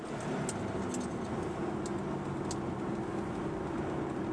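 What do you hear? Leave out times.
Ford Mustang (S197) engine heard from inside the cabin while driving.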